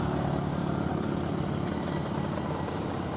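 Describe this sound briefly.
Diesel engine of a heavily loaded FAW JH6 tractor-trailer pulling slowly up a bend under a cast-iron load.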